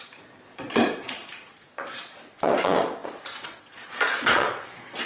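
Crescent indexing bull bar prying double-nailed solid-oak pallet boards: about six sharp cracks, knocks and creaks as the steel fork levers the boards and the nails give way in the wood.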